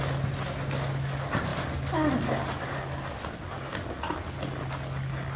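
Horse walking under a rider on sand arena footing, with soft irregular hoofbeats. A steady low hum drops out a few times.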